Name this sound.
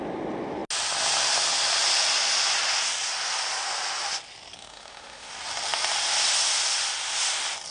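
blacksmith forging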